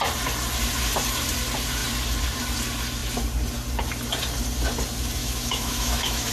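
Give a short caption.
Wooden spatula scraping and tapping against a frying pan as rice and vegetables are stirred over a steady sizzle of frying.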